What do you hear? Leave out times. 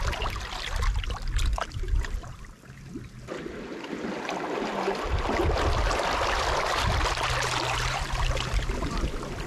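Shallow seawater lapping and trickling among rocks at the shoreline, with low wind rumble on the microphone.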